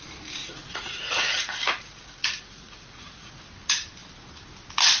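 Soft scraping hiss of a Japanese nata's edge shaving arm hair, about a second long, followed by three sharp clicks, the last near the end and the loudest.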